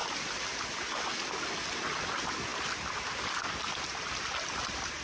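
Small waves washing onto a beach, a steady wash of water with many short splashes and fizzing.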